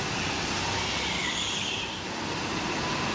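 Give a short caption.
Go-karts running on an indoor track: a steady, loud din of kart engines that fills the hall.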